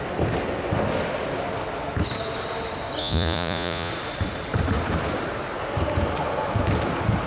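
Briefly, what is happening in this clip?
Basketball being dribbled on a hardwood court in a large hall: repeated thuds of the ball and players' footsteps over a steady background of voices.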